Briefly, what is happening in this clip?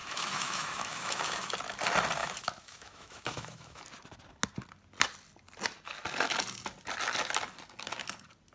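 Plastic bag of hard wax beads crinkling.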